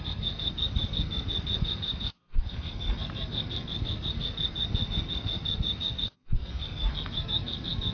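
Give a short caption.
Steady high-pitched insect trill over low rumbling noise, looped as a short clip.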